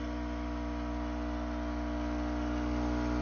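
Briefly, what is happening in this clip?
Nescafé Dolce Gusto capsule coffee machine's pump humming steadily while the clogged nozzle lets no water through.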